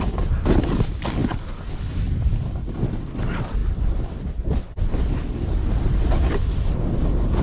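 Wind rushing over the microphone while a snowboard's edge carves and scrapes through chopped-up snow, swelling with each turn. A momentary break comes about four and a half seconds in.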